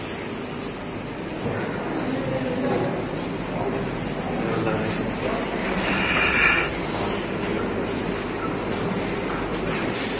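Steady room noise with a low rumble and indistinct voices of people talking in the background.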